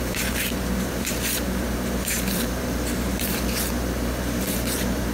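Soft swishes of paper baseball cards sliding against each other as a stack is flipped through one card at a time, about a dozen at irregular intervals, over a faint steady low hum.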